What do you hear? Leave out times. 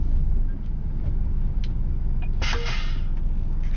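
Scania S500 truck's diesel engine running steadily, heard from inside the cab.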